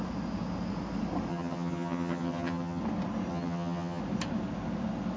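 JCB 3DX backhoe loader's diesel engine running steadily as the backhoe arm works, with a few sharp clicks in the middle.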